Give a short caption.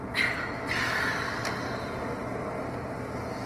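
People breathing out hard after a held breath in a children's breathing exercise.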